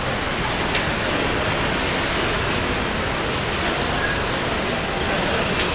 Usandizaga Kalea, Donostia, Gipuzkoa, Espagne - Usandizaga Kalea
cosmopolitan atmosphere, street cafes and tasteful restaurants
Captation ZOOM H6